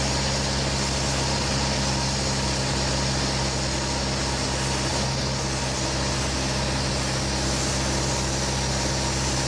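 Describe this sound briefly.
Piper PA-28's piston engine and propeller droning steadily as heard inside the cabin, during the takeoff run and climb-out.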